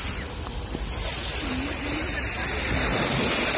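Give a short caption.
Small sea waves breaking and washing up a pebble shore.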